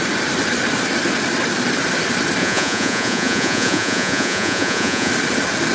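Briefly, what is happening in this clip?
A pot of soupy broth at a rolling boil on the stove, with a steady hum.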